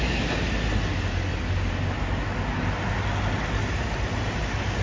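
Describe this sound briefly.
Engine of a London double-decker bus pulling away at close range.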